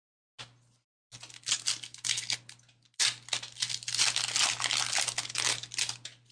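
Plastic wrapper of a Panini Prism basketball card pack being torn open and crinkled. The rustling comes in two spells with a short break about three seconds in.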